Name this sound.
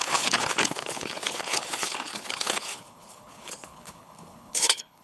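paper packaging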